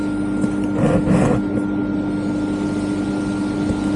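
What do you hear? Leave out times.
Metal lathe running with a steady motor-and-gear hum, with scattered sharp clicks and knocks from the carriage and slide being worked.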